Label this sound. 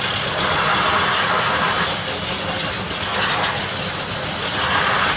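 pet dryer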